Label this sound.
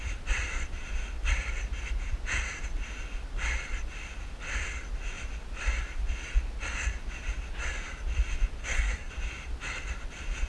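breathing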